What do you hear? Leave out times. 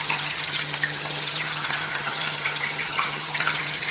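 Thin plantain strips frying in hot oil in a pan: a steady sizzle with scattered crackles and pops as more strips are dropped in.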